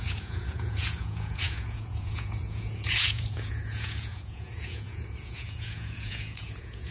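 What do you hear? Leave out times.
Footsteps through long grass while walking, heard as scattered, irregular crisp steps and swishes over a steady low rumble on the microphone.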